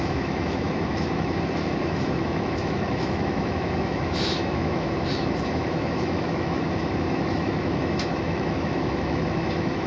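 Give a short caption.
Inside a HOT7000-series diesel express railcar under way: steady running noise of the engine and wheels on the rails.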